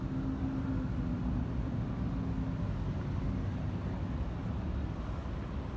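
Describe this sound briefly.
Steady city road traffic noise, low and continuous.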